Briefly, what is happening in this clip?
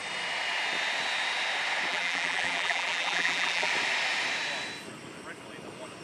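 Lockheed C-5 Galaxy's four turbofan engines running as it rolls along the runway.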